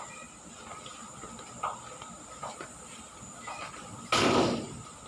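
Short, faint calls from a caged myna, broken by a loud sudden bang about four seconds in and a second, smaller bang near the end.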